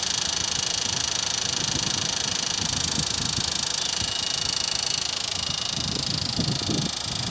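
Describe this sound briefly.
Four-cylinder diesel engine of a Mahindra Xylo H4 idling steadily, heard with the bonnet open.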